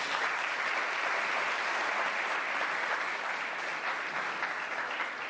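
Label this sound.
applause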